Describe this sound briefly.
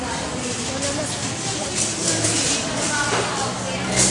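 Classroom chatter: many students talking at once in overlapping voices, with scattered light clicks and taps from handling materials.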